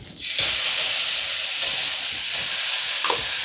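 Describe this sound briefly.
Grated carrot sizzling steadily in hot ghee in a nonstick kadai.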